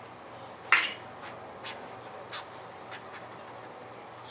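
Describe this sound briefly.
Scattered small clicks and metal clinks of hand tools being picked up and set down on a concrete floor beside a tire.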